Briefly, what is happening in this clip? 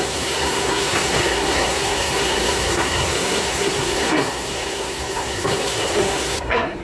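Sawmill band saw running, a steady loud hiss of the blade and machinery with a few sharp knocks at irregular moments.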